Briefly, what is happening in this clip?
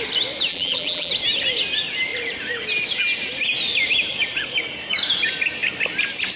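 Tropical forest wildlife chorus: many birds chirping and trilling at once, overlapping rapid trills and calls.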